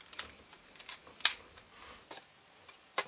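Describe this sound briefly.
Lego Technic plastic parts clicking and rattling as beams, pins and gears are handled and pressed together; faint, irregular clicks.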